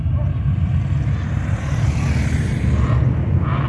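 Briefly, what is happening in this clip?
Police motorcycles riding past one after another.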